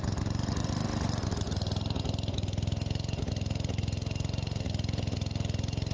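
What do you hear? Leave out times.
Lawn tractor engine running steadily under load as the tractor pulls brush out with a tow strap.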